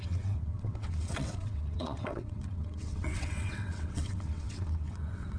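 A few sharp clicks and knocks, the loudest about two seconds in, from hands pulling at and handling a car's oxygen sensor wiring harness in the engine bay, over a steady low hum.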